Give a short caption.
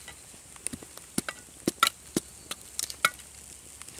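Small wood cooking fire crackling under a smoking pot of eggs: irregular sharp pops and clicks over a faint steady hiss.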